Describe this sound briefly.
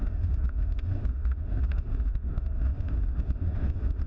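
Steady, loud wind rumble on the microphone of a camera carried on a moving cyclocross bike.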